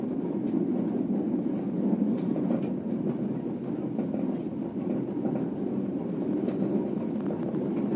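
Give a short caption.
Malioboro Express passenger train running along the track, a steady rumble of wheels on rails with a few faint clicks.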